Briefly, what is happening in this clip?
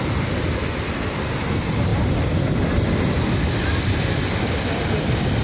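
River waterfall in high flow.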